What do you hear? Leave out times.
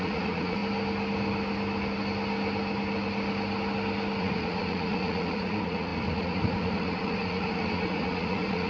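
Zoomlion truck crane's diesel engine running steadily with a constant hum.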